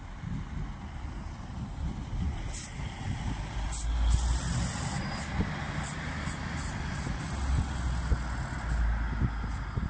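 A two-car Class 156 diesel multiple unit passing close at low speed, its underfloor diesel engines running with a low rumble that grows louder as it draws alongside. Several brief high-pitched squeaks from the wheels on the curving track come in the middle of the pass.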